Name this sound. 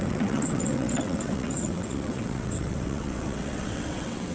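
tram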